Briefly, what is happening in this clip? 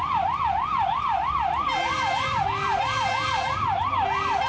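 Ambulance sirens heard from inside the cab.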